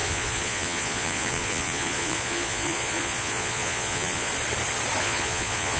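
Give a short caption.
Steady rush of water from a shallow, rocky river flowing over rapids.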